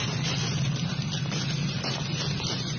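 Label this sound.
dry leaves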